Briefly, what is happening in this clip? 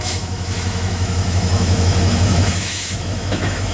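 Union Pacific diesel locomotive's air horn sounded for the grade crossing: a short blast.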